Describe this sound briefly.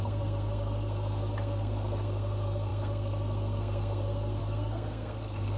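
Heavy diesel engine running steadily, dipping in loudness a few times.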